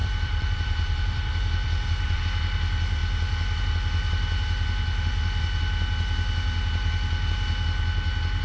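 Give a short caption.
Diesel-electric freight locomotive engine running steadily.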